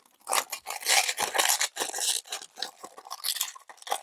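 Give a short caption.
Plastic wrapper of a trading card pack crinkling and tearing in dense, irregular crackles as it is worked open by hand; the pack is hard to open.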